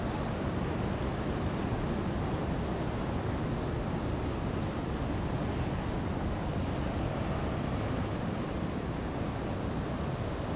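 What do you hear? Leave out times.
Ocean surf breaking and washing against the boulders of a rock jetty: a steady, unbroken rush of waves.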